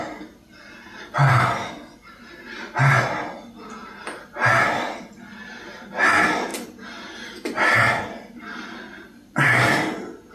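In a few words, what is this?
breathing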